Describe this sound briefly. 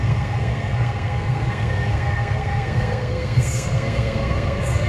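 Docklands Light Railway train running, heard from the cab.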